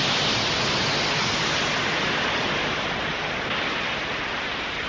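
Steady hiss of vapour jetting into a glass stage-illusion cabinet, easing off slightly toward the end.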